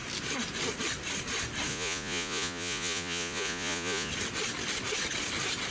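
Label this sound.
saw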